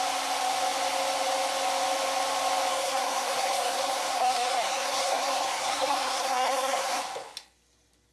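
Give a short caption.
Hand-held stick blender running with a steady motor whine while emulsifying mayonnaise as oil is poured in.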